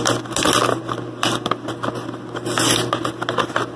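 Paper and plastic packaging crinkling and tearing as it is pulled off a small plastic puzzle, in irregular rustles and light clicks, with a louder rustle near the end.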